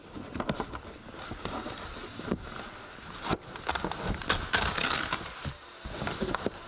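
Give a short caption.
Clothing rubbing and brushing against a handheld phone's microphone, with irregular knocks and bumps as the phone is moved around.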